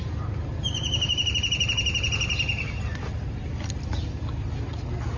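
A bird's rapid trill of about two seconds, a fast run of high notes falling slightly in pitch, over a low steady background hum.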